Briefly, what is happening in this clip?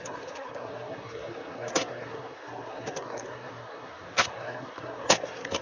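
A pneumatic air nailer driving nails into pine boards: about a dozen sharp single shots at irregular intervals, some in quick pairs, over a steady hum.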